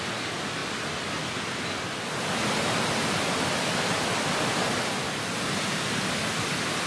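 Rushing water of a rocky mountain river, a steady rush that gets a little louder about two and a half seconds in.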